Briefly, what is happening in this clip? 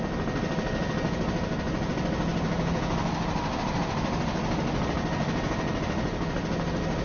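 Tour helicopter in flight, heard from on board: a steady rapid chop of the rotor blades under a thin, steady high whine.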